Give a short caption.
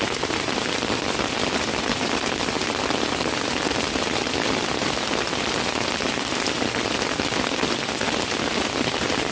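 Steady heavy rain falling on a tent, heard from inside it: a dense, unbroken hiss of countless drop hits on the fabric.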